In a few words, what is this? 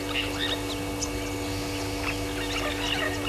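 bird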